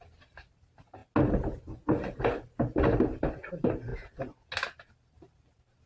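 White plastic parts of an Omega Paw Elite self-cleaning litter box, its slotted sifting grate and tray, knocking and rattling against the tub as they are lifted and fitted together, in a run of clatter from about one to four and a half seconds in.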